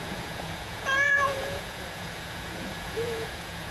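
A domestic cat meows once: a single short, wavering meow about a second in.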